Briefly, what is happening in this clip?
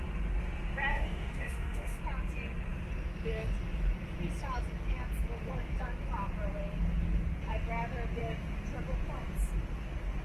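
Inside the cabin of a classic BMW at highway speed: steady engine and road noise, a continuous low drone.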